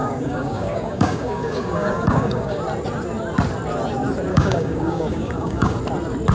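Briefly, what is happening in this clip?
A volleyball being hit back and forth in a rally.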